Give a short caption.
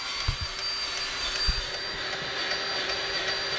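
Milwaukee cordless grease gun running on its low setting.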